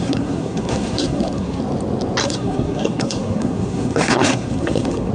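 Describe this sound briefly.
Close-miked chewing of a soft baked cake, with scattered small clicks of biting and mouth sounds.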